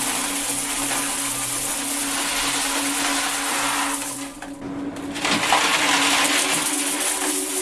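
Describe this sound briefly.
A stream of coins pouring into a metal box full of coins, a dense continuous clinking rattle.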